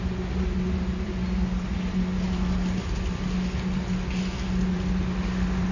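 Steady low mechanical hum with a low rumble beneath it: the background machinery drone of a large warehouse store.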